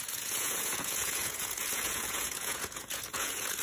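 Plastic bubble wrap and a thin plastic bag crinkling and rustling as they are handled and pulled off by hand, starting about half a second in.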